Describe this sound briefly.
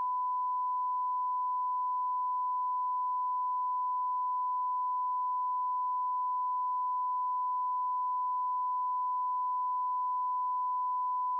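Steady 1 kHz sine-wave test tone, the reference line-up tone that goes with colour bars.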